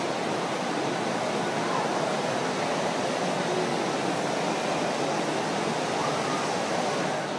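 Steady background ambience of a large indoor shopping mall: an even, continuous hiss with faint distant voices now and then.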